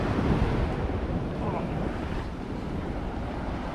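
Ocean surf washing onto the beach, with wind rumbling on the microphone.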